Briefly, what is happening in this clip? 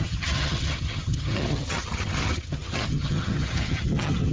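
Footsteps crunching and sliding in loose volcanic scree and gravel on a steep climb, each foot slipping back as the other goes down.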